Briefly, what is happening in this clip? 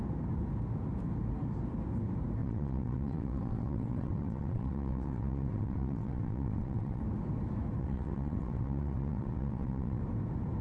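Cabin noise inside a Boeing 737 MAX 8 descending on approach with flaps extended: its CFM LEAP-1B engines and the airflow make a steady low rumble with a faint constant hum over it.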